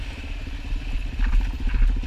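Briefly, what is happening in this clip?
Suzuki LTZ 400 quad's single-cylinder four-stroke engine running under way, revs rising and falling as it is ridden.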